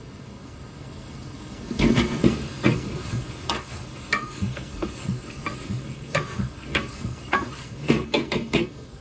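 Metal ladle knocking and scraping against a wok as fried chicken drumettes are tossed and sizzle in sauce, a busy run of clanks from about one and a half seconds in until near the end, over the steady rush of the gas wok burner.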